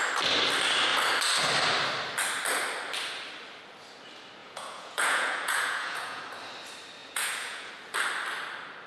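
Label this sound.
table tennis ball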